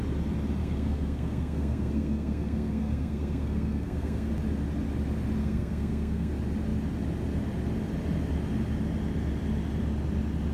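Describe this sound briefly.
Steady, unchanging drone of a light aircraft's piston engine and propeller, heard from inside the cabin.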